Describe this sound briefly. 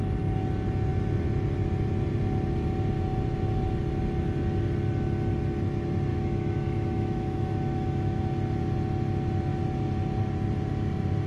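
Boeing 777-300ER's GE90-115B turbofans at takeoff thrust, heard from the cabin over the wing during the initial climb: a steady deep rumble with a constant whining fan tone above it.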